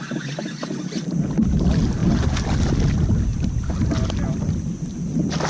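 Wind buffeting the microphone and water lapping against a small boat's hull, with scattered small clicks and knocks and one sharp knock about one and a half seconds in.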